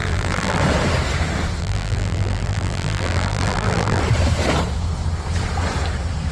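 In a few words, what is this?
waves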